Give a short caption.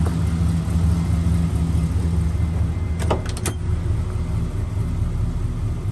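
Fuel-injected 350 cubic-inch Oldsmobile V8 with dual exhaust idling steadily.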